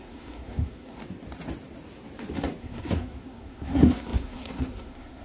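Kittens moving about on cardboard boxes and eating dry food beside metal bowls: scattered light knocks, scrapes and clicks at an uneven pace, the loudest a thump a little past the middle.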